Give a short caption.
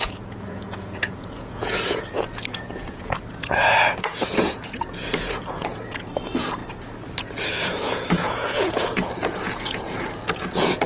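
Close-miked eating by hand: biting and chewing soft spicy chicken legs and biryani rice, a steady run of sharp mouth clicks with a few longer wet chewing stretches.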